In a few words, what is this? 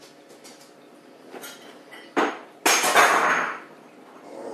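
aquarium filter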